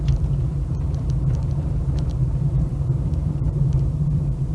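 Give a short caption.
Steady low rumble of a car driving, heard from inside the cabin: engine and road noise.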